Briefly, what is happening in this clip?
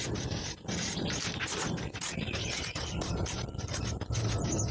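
Trowel spreading and smoothing wet cement mortar over a bowl mould: a rapid, irregular run of short scraping strokes.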